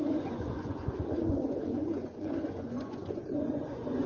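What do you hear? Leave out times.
Several feral pigeons cooing continuously, their calls overlapping.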